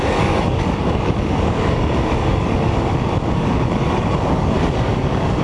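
1992 Ford Mustang 5.0 V8 at full speed on a drag-strip pass: the engine note rises, then about half a second in it gives way to a steady rush of wind and road noise on the car-mounted camera.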